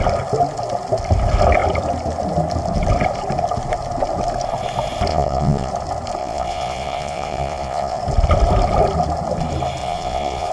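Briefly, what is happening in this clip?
A scuba diver breathing through a regulator underwater.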